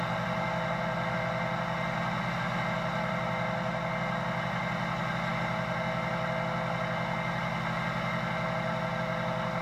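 Restored 1940s Delta shaper's 220-volt motor and spindle running steadily at speed with no cutting, a steady hum of several fixed pitches with a slight rapid pulsing.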